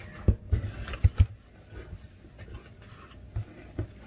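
Groceries being handled in a cardboard box: a quick run of dull thumps and knocks about a second in, with packaging rustling, then two lighter knocks near the end.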